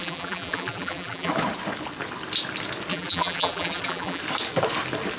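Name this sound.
boiling pot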